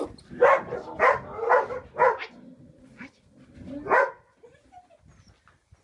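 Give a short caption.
Border collie puppy whining and yapping.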